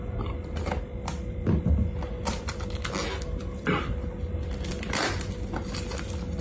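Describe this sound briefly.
Hands unpacking a small product box for a mini camera: a run of light clicks, taps and rustles of card and plastic packaging.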